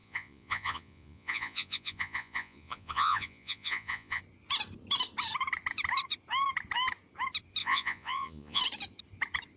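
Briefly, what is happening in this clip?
Runs of short, sharp clucking and croaking calls of a rail (mandar), repeated throughout with brief gaps. A steady high thin tone runs underneath.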